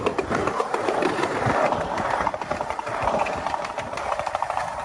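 Skateboard rolling on pavement: a rough, steady rumble of the wheels, scattered with small clicks and knocks.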